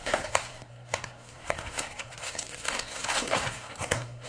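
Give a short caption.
Foil wrappers of 2017 Panini Playoff football card packs crinkling in irregular bursts as the packs are handled.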